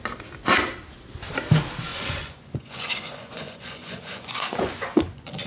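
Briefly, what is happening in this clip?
Pencil scratching over the face of a Douglas fir 2x6 in a series of short strokes as lines are traced and marked out.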